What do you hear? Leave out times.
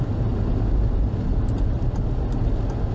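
Steady noise of a vehicle driving through a snowstorm: a low engine hum under road and wind noise. Its character changes abruptly several times.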